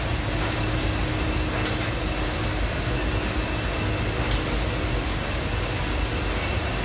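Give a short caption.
1993 HANNA automatic car wash at work: its rotating brushes and drive motors run with water spraying, making a constant loud mechanical rumble.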